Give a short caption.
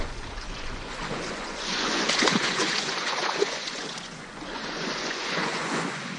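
Small waves washing onto a pebble beach, with wind on the microphone.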